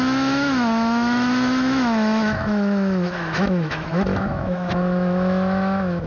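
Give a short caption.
Ferrari 458 Speciale's naturally aspirated 4.5-litre V8 exhaust heard close to the tailpipe while driving.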